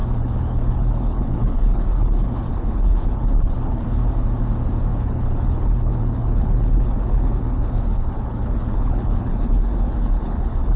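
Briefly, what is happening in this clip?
Steady, loud low drone of a car on the move, road and engine noise, with a low hum that shifts slightly in pitch now and then.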